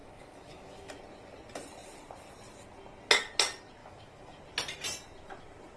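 Metal spoon clinking against a pan of sugar syrup during stirring: several sharp clinks, the loudest coming in two quick pairs past the middle and near the end.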